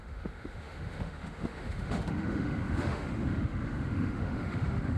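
A vehicle driving along a rough country road: a low engine and tyre rumble with wind noise on the microphone, a few bumps in the first two seconds, and the rumble growing louder about two seconds in.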